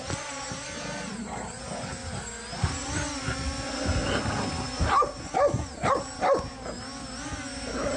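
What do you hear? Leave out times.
Small dog barking repeatedly in short, sharp clusters of two to five barks at a small quadcopter drone. The drone's propellers hum steadily underneath.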